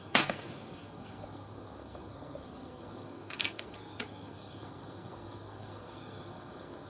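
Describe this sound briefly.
Three shots from an FX Streamline .22 PCP air rifle at high power, quieted by a DonnyFL Sumo moderator.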